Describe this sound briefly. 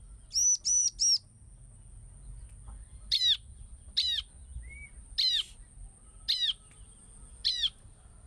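Bar-winged prinia (ciblek) singing.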